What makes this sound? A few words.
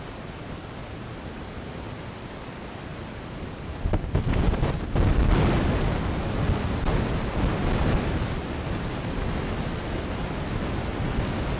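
wind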